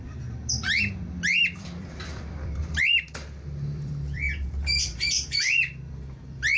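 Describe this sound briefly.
Cockatiels calling.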